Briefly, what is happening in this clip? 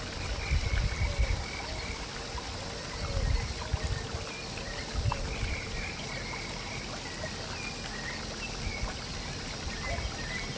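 Steady outdoor background hiss with scattered faint, short high chirps.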